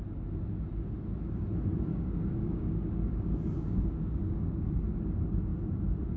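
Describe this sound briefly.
Steady low road and engine rumble heard inside a moving car's cabin while cruising. A few faint, brief high-pitched ticks come through.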